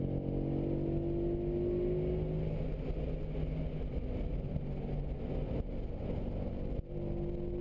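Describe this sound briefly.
2012 Ford Mustang GT's 5.0-litre V8 running hard at track speed, heard from inside the cabin, over steady road and wind noise. The engine note climbs in pitch in several long sweeps under acceleration, with brief dips between them.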